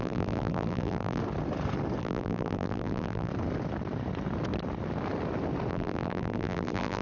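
Steady wind buffeting the microphone on a moving motorcycle, mixed with the bike's running noise.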